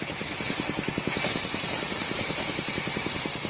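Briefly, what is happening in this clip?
Large table-mounted circular saw ripping a long wooden beam lengthwise, the blade cutting steadily through the wood over the steady drone of the machine driving it, with no pause in the cut.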